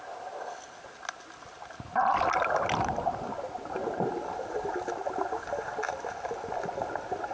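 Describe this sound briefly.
Muffled underwater water sound picked up by a submerged camera, faint and steady.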